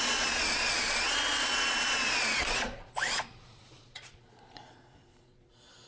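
Power drill boring a test hole for a spotlight mount: a steady whine for nearly three seconds, dipping slightly in pitch partway through, then it stops.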